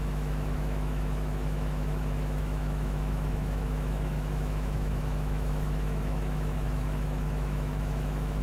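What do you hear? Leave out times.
Steady low hum and drone with several fixed pitches, unchanging and without any sudden sounds: background noise of the recording setup.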